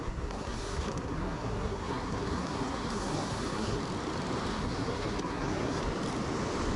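Ocean surf washing on the shore, with wind buffeting the microphone: a steady, dense rumble.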